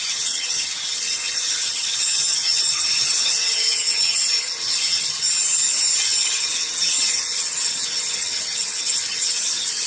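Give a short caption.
Handheld angle grinder grinding a steel base plate at its weld to a steel rod: a steady motor whine under a harsh, hissing scrape of the disc on metal.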